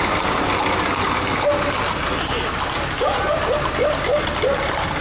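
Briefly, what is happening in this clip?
Hooves of several trotting horses clip-clopping on a paved road, over the steady low hum of the vehicle that is following them.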